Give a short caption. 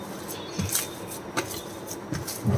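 Hand kneading a soft, crumbly potato-and-sago dough in a stainless steel plate: faint rubbing and squishing, with a few light clicks and soft knocks as the plate shifts.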